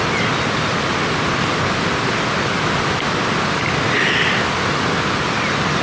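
Steady outdoor ambience: an even, quiet rushing hiss with no distinct source, and a faint short sound about four seconds in.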